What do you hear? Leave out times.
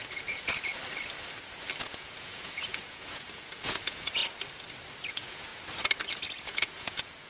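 Rapid, irregular scratchy clicks and clatter of hand tools, clamps and wood being handled at a workbench, thin and high-sounding, with no steady motor tone.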